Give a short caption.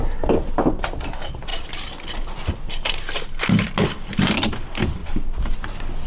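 Knocks and clicks of tools being handled.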